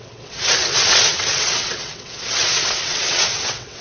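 Plastic shopping bag rustling and crinkling as it is handled, in two bursts of about a second each.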